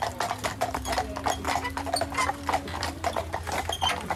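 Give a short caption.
A team of horses clip-clopping along a tarmac street as they pull a horse-drawn hearse. The hoof strikes come quickly and irregularly, with many hooves overlapping.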